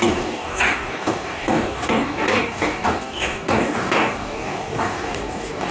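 Heavy fish-cutting knife striking a wooden chopping block as a large trevally is cut up: a series of sharp, irregular knocks, most of them in the first four seconds or so, then fewer.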